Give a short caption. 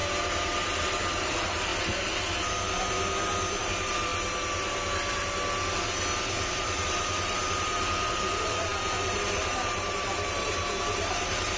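Jeweller's handheld rotary tool running steadily at high speed, its small bit cutting a pattern into a gold pendant; the motor's whine wavers slightly in pitch as the bit is pressed against the metal.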